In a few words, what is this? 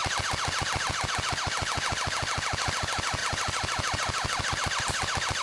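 airsoft gun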